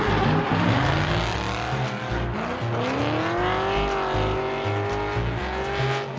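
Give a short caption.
Drift cars' engines revving hard, their pitch climbing and dropping again and again as the drivers work the throttle, with tyres squealing as the cars slide sideways.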